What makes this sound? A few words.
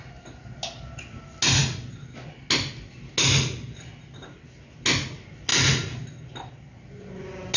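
hammer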